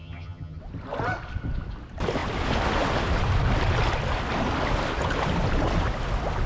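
A bird calls once, about half a second in, over quiet river sound. From about one and a half seconds in, a loud steady rush of moving river water around the kayak, with wind buffeting the microphone, takes over suddenly.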